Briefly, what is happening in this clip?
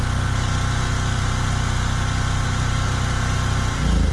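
DuroMax XP4850EH dual-fuel generator's single-cylinder engine running steadily on propane.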